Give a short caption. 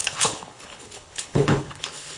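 Salad dressing pouring from a plastic bottle into a plastic bag of raw chicken.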